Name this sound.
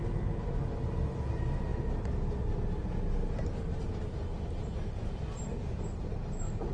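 bus engine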